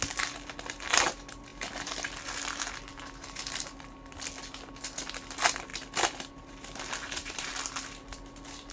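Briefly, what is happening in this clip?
Trading-card pack wrappers being torn open and crumpled, with the cards inside handled and shuffled: a run of irregular sharp crackles and rustles. A faint steady hum sits underneath.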